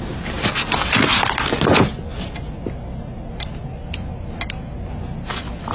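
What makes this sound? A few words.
rustling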